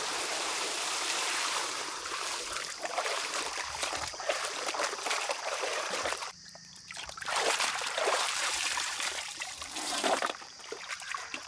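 Whole chickens being washed by hand in a steel basin of water: continuous splashing and sloshing, with a short lull about six and a half seconds in. Then a chicken is lifted out and water streams off it back into the basin.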